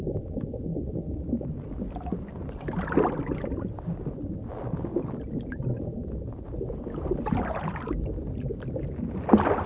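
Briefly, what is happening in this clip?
Underwater ambience.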